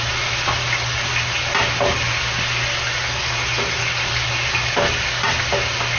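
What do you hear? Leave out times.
Beef strips sizzling steadily as they brown in a pan, with a few sharp clicks and knocks of things being handled around the stove.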